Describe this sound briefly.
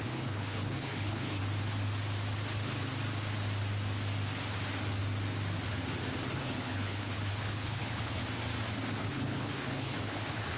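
ATV engines running steadily as the quads ride through shallow water, tyres churning up spray; a steady engine hum under the constant rush of splashing water, inside a concrete tunnel.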